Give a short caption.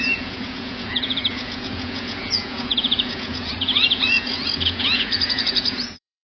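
Small birds singing and calling.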